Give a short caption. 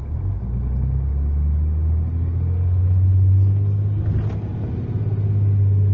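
A 2001 New Flyer D30LF transit bus's Cummins ISC diesel engine and Allison automatic transmission, heard from inside the bus as it pulls ahead.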